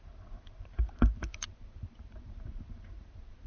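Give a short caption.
Muffled water sounds of a camera in a waterproof housing moving at and just under a river's surface: a steady low rumble with scattered clicks and knocks on the housing.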